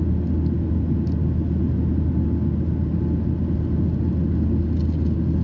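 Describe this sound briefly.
Cabin noise of a Boeing 737-800 in flight, heard from a window seat over the wing: its CFM56-7B engines and the rushing air make a loud, even, deep rumble. A faint steady whine sits above the rumble.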